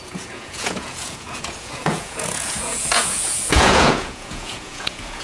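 A door being pushed open and swung shut: scattered knocks and clicks, a hiss lasting about a second, then a loud bang as it shuts about three and a half seconds in.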